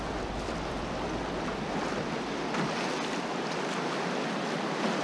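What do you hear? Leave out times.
Fast river water rushing and splashing around a canoe running through riffles and small rapids.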